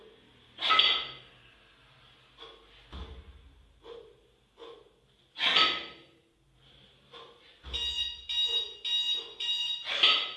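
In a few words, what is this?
breathing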